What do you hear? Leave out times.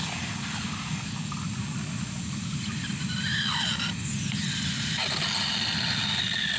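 Metal-melting furnace burner running with a steady low rush, relit to remelt aluminum that had cooled solid in the crucible.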